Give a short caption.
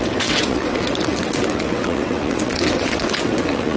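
A chocolate bar's wrapper being opened by hand: the wrapper and its inner foil crinkle and crackle in many small sharp clicks.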